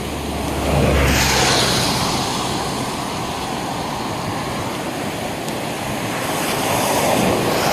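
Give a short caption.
The Durance in flood: a steady rush of churning, debris-laden floodwater below a bridge. Two louder swells of noise rise and fall over it.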